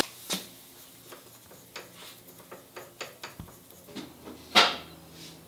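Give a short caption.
Metal tools and parts being handled at a milling machine: a few sharp metallic clanks with lighter clicks between.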